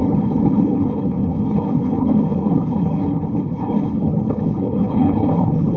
(GF) Metal wire fence vibrating in the wind
I attached a Geofon to a metallic fence securing a radar installation in Paljassaare Estonia. You can hear a lot of wind affecting the overall structure, making it vibrate.
Careful with clipping! In the end I hit the metal a few times to check on the resonance.
Recorded on a MixPre6 with a lowcut at 160Hz on high gain, so you can hear some noisefloor from the recorder.
hits, geofon, wind, contact, rumble, metal